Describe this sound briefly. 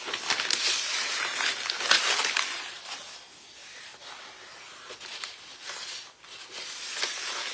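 Wet newspaper dragged and skimmed across the water surface of a plastic marbling tub, rustling and crinkling, to clear the leftover paint from the size.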